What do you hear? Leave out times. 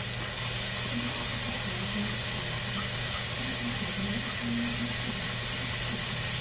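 Washing machine filling with water: a steady hiss of running water, unchanging throughout.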